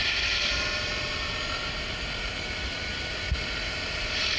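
Align T-Rex 450 electric RC helicopter flying at a distance, its rotor and motor giving a faint, steady whine. There is a brief thump about three and a half seconds in.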